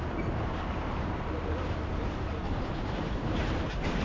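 Cabin noise inside a moving old diesel bus: the engine runs with a steady low rumble under road and wind noise coming in through the open windows.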